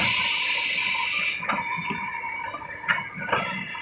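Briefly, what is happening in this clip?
Belt-fed multi-row woodworking boring machine working a panel.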